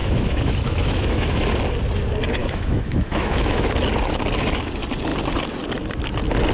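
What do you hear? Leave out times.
Wind buffeting the microphone of a camera riding along on a mountain bike going fast down a dirt flow trail, mixed with tyre and trail noise.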